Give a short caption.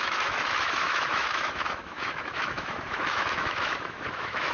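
Steady rush of wind and road noise from a motorbike riding in traffic, dipping briefly a few times.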